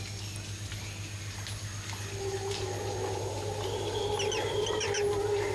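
Wattled jacana giving a quick run of short, high calls about four to five seconds in, over a faint steady low drone.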